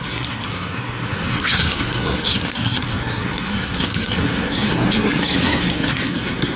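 Live indoor-stadium ambience from a broadcast: a steady wash of room noise with faint distant voices and scattered sharp clicks. A low steady hum comes in about a second before the end.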